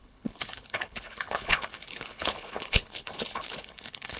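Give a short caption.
Paper rustling and crinkling as a booklet's pages are handled and turned.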